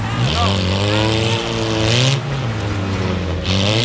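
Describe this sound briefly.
Car engines revving up and down again and again as one car tows another out of deep snow on a strap, tyres spinning and throwing snow.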